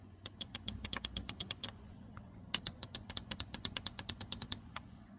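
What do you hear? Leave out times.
Black Shark Mako M1 gaming mouse's scroll wheel being rolled by a finger.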